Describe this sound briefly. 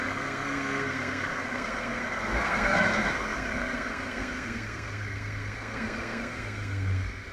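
A dune buggy's engine revving up and down in repeated rising and falling sweeps as it drives.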